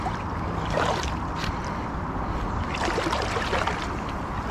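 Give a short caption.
River water lapping and gurgling around a wading angler in a fast, high-running river, with a few short sharp splashes.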